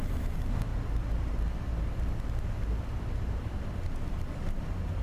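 Road and engine noise inside the cabin of a Nissan Serena C24 taxi driving in traffic: a steady low rumble.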